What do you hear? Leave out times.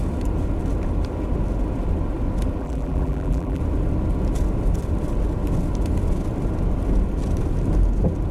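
Car engine and tyres rumbling steadily, heard from inside the cabin as the car rolls along an unpaved woodland track, with occasional light clicks and knocks from the rough surface.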